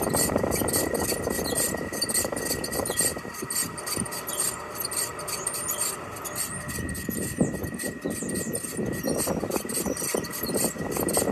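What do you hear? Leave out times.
Chiltrix CX30 heat pump outdoor unit's condenser fan running with a loud, squeaky noise from the fan area.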